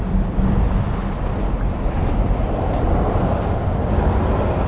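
Wind buffeting the microphone over a steady wash of surf, with a faint low hum in the first second or so.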